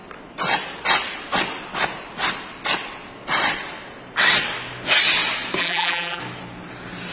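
Paint being spread across a canvas in strokes: a run of short scraping swishes about two a second, then two longer, louder scrapes around the middle.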